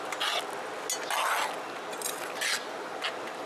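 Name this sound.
spoon stirring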